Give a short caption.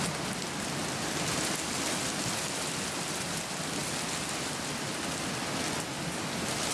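Floodwater of a swollen mountain stream rushing and churning in a steady roar of noise, with rain falling.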